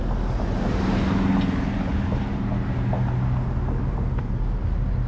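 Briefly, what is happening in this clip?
Cadillac CTS-V coupe's supercharged 6.2-litre V8 running at low speed, a steady low rumble.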